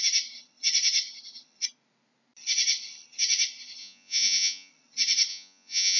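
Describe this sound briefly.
Katydid stridulating.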